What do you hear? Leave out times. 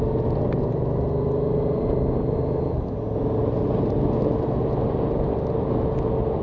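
Yamaha XSR700's parallel-twin engine running steadily on the move, with road and wind noise around it.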